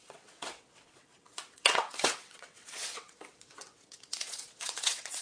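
A few light knocks of things being set down on a counter, with two louder knocks about one and a half seconds in. Then comes a run of crinkling and rustling near the end as chocolate bar packaging is handled.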